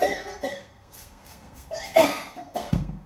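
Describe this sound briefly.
A person coughing in two bouts.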